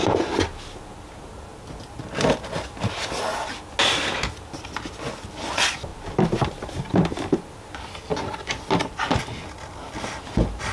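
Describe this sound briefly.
Household items being handled and put away: a stiff folder or board slid into a storage box and a spiral notebook set on a shelf. Scattered knocks and taps with rustling of paper and card.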